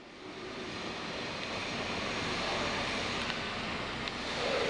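Dongfeng truck's engine running steadily, with a low even pulsing, fading in over the first second.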